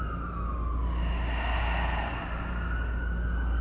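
An emergency vehicle siren wailing, its pitch sliding slowly down and then back up.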